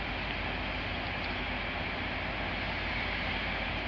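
Steady drone of trains standing at station platforms with their engines running: an even low hum beneath a constant hiss, with no change throughout.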